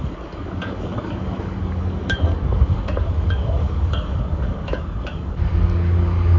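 A series of about eight light, short clinks spread over a few seconds, several ringing briefly at the same pitch, as of hard objects tapping together.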